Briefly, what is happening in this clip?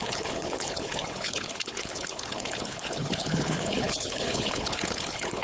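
Close-miked wet chewing and lip-smacking of someone eating rice with fish curry, a dense run of quick, sticky clicks.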